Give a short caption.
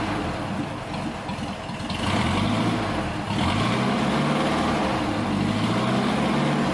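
Volkswagen Beetle's air-cooled flat-four engine running through a custom exhaust with twin tailpipes: it idles with a pulsing beat.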